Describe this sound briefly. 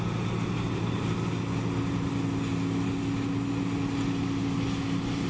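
John Deere 9610 Maximizer combine harvesting soybeans: its six-cylinder diesel engine and threshing machinery run under load in a steady drone with a strong low hum.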